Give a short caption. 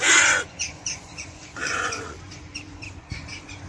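Hooded crow cawing.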